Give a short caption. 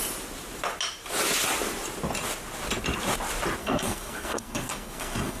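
Hand-operated lathe indexing and line engraving: a run of light clicks, knocks and short scrapes as the brass indexing pin is moved between holes in the 3D-printed index plate and the pointed tool is run in to scrape graduation lines into the stationary workpiece.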